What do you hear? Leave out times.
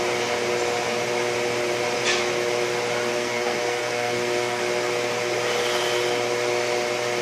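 Steady room hum made of several steady tones over a low hiss.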